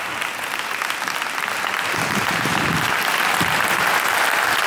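Large audience applauding, the clapping swelling louder about two seconds in.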